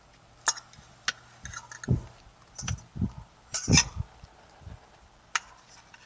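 Metal fork and spoon clicking and scraping against a plastic meal tray and the food on it, with scattered sharp clicks and a few soft knocks, the busiest stretch about three and a half seconds in.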